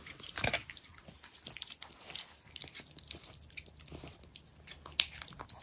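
A cat eating wet cat food from a plate: faint, irregular wet chewing and licking clicks and smacks, with a slightly louder click about half a second in and another near the end.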